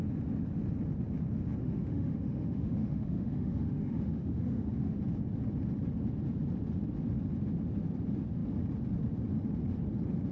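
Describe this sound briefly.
Steady cabin noise of an airliner taxiing: a low, even rumble and engine hum heard from inside the passenger cabin.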